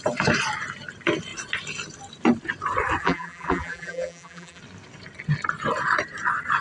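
Wooden spatula stirring masala-coated goat offal in a frying pan: wet squelching of the meat pieces with sharp knocks and scrapes of the spatula against the pan, in three spells of stirring.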